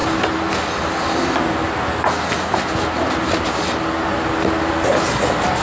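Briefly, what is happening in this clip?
Pencils scratching and rubbing on paper on a tabletop, with a few light taps and clicks.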